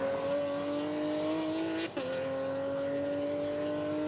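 Race car engine accelerating, its note climbing steadily in pitch, with a quick upshift about two seconds in where the sound briefly cuts and drops in pitch before climbing again.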